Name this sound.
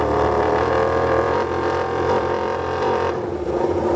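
motorcycle engine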